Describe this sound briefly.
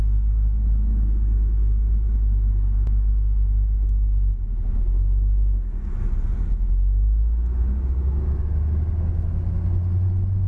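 Car engine running with a loud, low rumble, heard from inside the car as it drives.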